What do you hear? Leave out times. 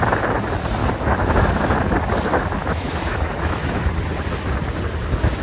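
Wind buffeting the microphone over choppy water slapping and splashing, with gusts coming and going and a low steady hum underneath for much of the time.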